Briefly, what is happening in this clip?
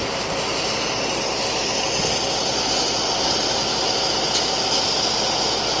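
Tram running along a curved elevated track: a steady noise of wheels on rails and running gear.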